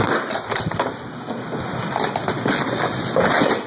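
Clicks and knocks of a glass-paned French door being unlatched and opened, the loudest near the start, then a few fainter scattered knocks as someone steps out onto a wooden deck.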